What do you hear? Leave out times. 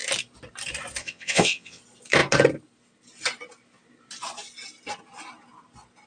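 Black cardstock being handled and shifted on a crafting mat: scattered soft rustles and light taps.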